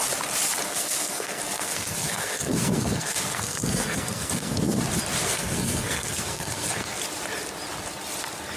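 Footsteps walking through short grass, a steady run of soft swishing steps.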